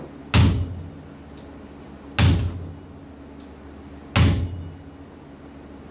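Three heavy knocks, evenly spaced about two seconds apart, each dying away over about half a second, over a steady low hum.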